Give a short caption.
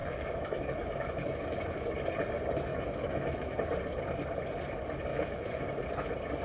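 Steady background rumble and hiss with no distinct events, broken only by a few brief faint ticks.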